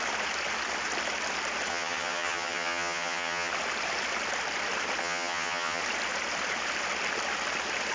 Waterfall flowing down the Winter mountains, White Sea, Russia - Waterfall flowing down the Winter mountains.
Waterfall flowing down the Winter mountains.
Водопад стекающий с Зимних гор.